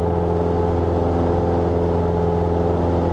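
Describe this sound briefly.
Cessna 172 Skyhawk's piston engine and propeller heard inside the cabin, a steady, unchanging drone.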